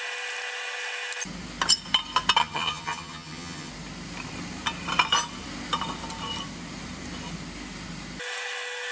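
Metal clinks and knocks as a cylinder liner and hand tools are handled on a bare diesel engine block, in clusters over steady workshop noise.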